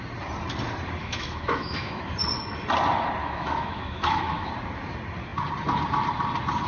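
Sharp knocks of a racquetball echoing in an enclosed court, a few scattered through, the loudest about two and a half seconds in. Two short high sneaker squeaks on the hardwood floor come just before it.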